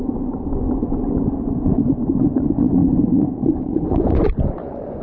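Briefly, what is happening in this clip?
Creek water heard underwater: a muffled low rumble and gurgle with scattered knocks and clicks.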